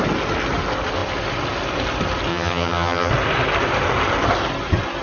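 Chicken pieces sizzling in a frying pan as cut asparagus is dropped in on top, with a few light knocks about five seconds in.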